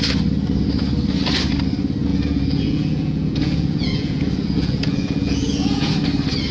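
A steady low engine rumble runs throughout, with a few short clicks and faint high chirps about three and a half seconds in and again near the end.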